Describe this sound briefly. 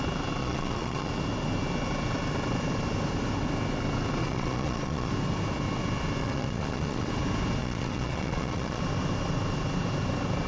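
Helicopter in flight: a steady low drone with a constant high whine above it.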